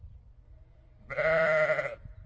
sheep sound
Sound of the sheep.